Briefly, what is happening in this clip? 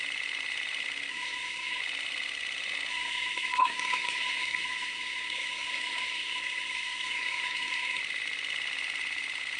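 Steady whirring hiss of a running film projector.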